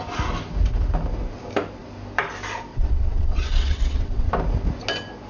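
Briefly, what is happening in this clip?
A kitchen knife scraping chopped juniper berries off a chopping board into a glass bowl of grated beetroot and salt-sugar cure, in several separate scraping strokes with a few light clicks of the blade and dull knocks on the counter.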